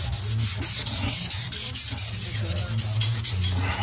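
Emery cloth strip pulled back and forth around a rusty steel axle pivot shaft, a rasping scrub in quick, even strokes, about four to five a second. It is polishing rust off the seized ice house axle pivot before it is greased and refitted. A low steady hum runs underneath.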